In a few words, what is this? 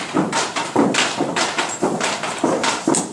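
stomping and clapping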